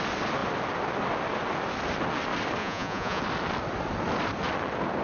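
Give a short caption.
Airflow rushing over the onboard camera microphone of a Great Planes Fling 2-metre electric sailplane in flight.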